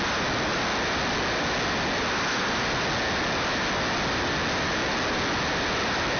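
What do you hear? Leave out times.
Electric motor and propeller of an E-Flite Apprentice RC trainer plane, heard through a camera mounted on the plane.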